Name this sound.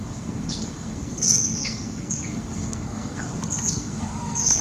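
animal calls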